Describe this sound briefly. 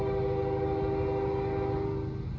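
Air horn of CN's GE ES44DC diesel locomotive 2266, leading a freight train, sounding three long blasts. The third blast is lower in pitch as the locomotive passes. Underneath is the low rumble of the diesel engines, which eases after the lead units go by.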